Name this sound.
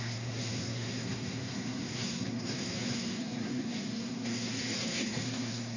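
cloth rustling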